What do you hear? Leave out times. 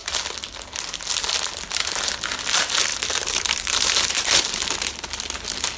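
Clear plastic packaging bag crinkling as it is opened and handled.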